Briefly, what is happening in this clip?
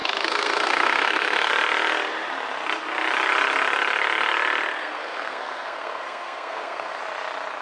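Traffic passing close by.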